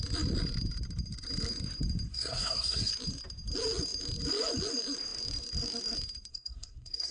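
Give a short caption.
Spinning reel being cranked under the load of a hooked fish, with wind rumbling on the microphone.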